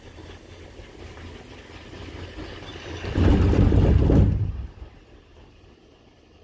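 Cable-car gondola's grip running over a support tower's sheave rollers: a low rumble that swells about three seconds in into a loud rumbling clatter for about a second and a half, then dies away. Heard from inside the cabin.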